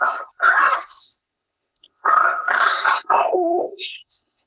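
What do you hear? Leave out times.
Common raven calls from a field recording: a series of varied croaks and calls in separate bursts with pauses between, ending in a quick run of low, evenly repeated notes.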